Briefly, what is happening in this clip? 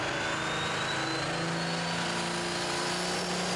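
Pro stock semi truck's diesel engine running flat out under heavy load as it drags a weight-transfer sled, a steady deep drone.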